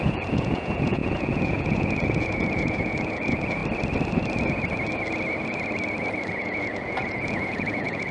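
Triumph Tiger 900's three-cylinder engine running as the motorcycle rides along a dusty dirt track, with wind and tyre noise on the gravel, under a steady high-pitched drone that wavers slightly in pitch.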